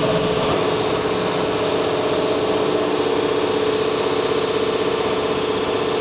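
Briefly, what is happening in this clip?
Cabin noise of a BKM 321 trolleybus under way: the electric drive's steady hum with one held tone, over an even rush of road noise.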